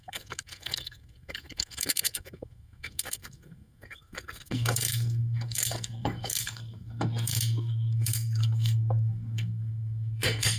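Metal hand tools clinking and clicking on the idler pulley bolt as it is fitted and tightened to torque. A steady low hum comes in about four and a half seconds in, with further sharp clicks over it.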